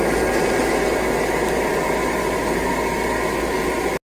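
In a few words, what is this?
static noise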